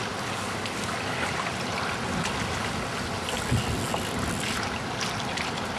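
Steady outdoor hiss of wind and choppy lake water, with a few faint clicks.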